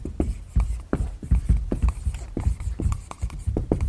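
Marker pen writing on a whiteboard: a quick, irregular run of short strokes as letters are drawn.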